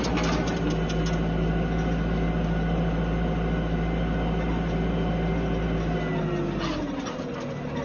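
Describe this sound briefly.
Deutz-Fahr Agroplus 90 F tractor engine running while the tractor drives along.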